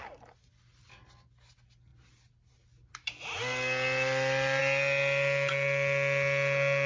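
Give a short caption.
Cordless Kobalt power tool spinning a grinding bit. It gives a short trial whir.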